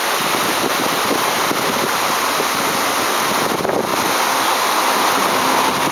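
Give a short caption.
The Tiber river in flood, its muddy water rushing steadily in a continuous loud noise.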